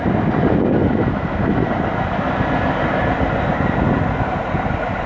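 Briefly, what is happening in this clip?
A ten-car GE Arrow III electric multiple-unit train pulling away, its rumble and wheel noise fading steadily as it recedes.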